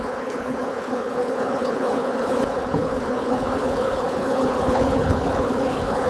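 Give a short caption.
Loud, steady buzzing of a mass of honeybees in flight around an opened hive: a strong colony stirred up and defensive while its frames are worked and bees shaken into a new box.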